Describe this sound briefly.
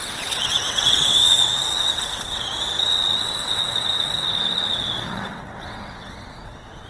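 Dromida DB4.18 electric RC buggy running in repeated bursts, its motor and drivetrain giving a high-pitched squealing whine that rises and falls in pitch and loudness, with hiss from the tyres scrabbling on dirt and gravel.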